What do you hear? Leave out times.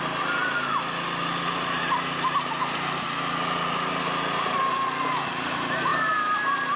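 Gravely garden tractor engine running steadily as it tows a loaded cart, with high-pitched voices calling out several times over it.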